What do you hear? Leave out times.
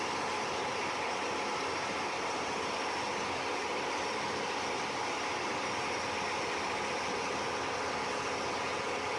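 Motorboat engine running steadily at cruising speed, with the rush of the boat's wake along the hull.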